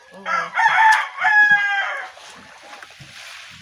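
A rooster crowing once, a loud call lasting about two seconds that starts just under half a second in.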